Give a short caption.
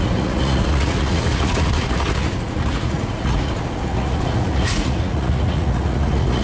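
Cabin sound of a Scania OmniCity N230UD double-deck bus on the move: its rear-mounted nine-litre five-cylinder diesel running under load over steady road and tyre noise, the engine note rising and falling as the bus accelerates and changes gear.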